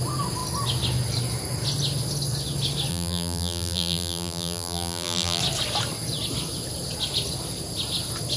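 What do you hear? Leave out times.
Rural marsh ambience: insects droning steadily at a high pitch with rapid short chirps, and a few brief bird calls.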